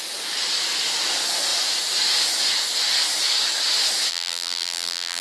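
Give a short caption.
Compressed-air paint spray gun spraying paint, a steady hiss of air and atomised paint.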